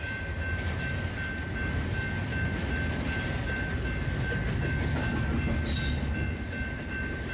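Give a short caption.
BNSF double-stack intermodal freight train rolling past at a grade crossing.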